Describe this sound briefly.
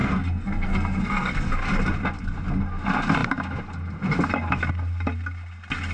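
Rally car engine running hard, heard from inside the cabin as a steady low drone, with tyre and gravel noise.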